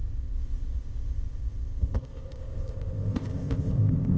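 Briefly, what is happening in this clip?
Ford S-MAX diesel engine heard from inside the cabin.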